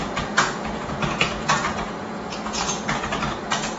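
Computer keyboard being typed on: a faint run of about a dozen separate key clicks at an uneven pace as a short command is entered.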